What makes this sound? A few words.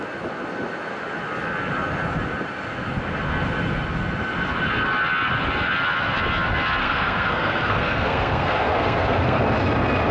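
jet engine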